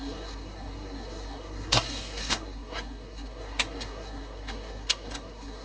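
Short knocks and clicks of a mold tray and clear plastic parts being handled and set in place in a vacuum casting chamber, about seven in all, the first the loudest, over a steady low hum.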